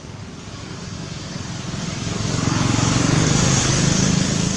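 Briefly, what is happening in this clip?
A motor vehicle passing by.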